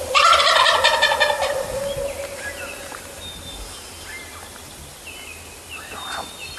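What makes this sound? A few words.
turkey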